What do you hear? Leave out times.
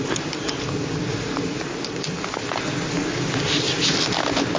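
Handling noise from a handheld camera: scattered faint clicks and crackles over a low steady hum.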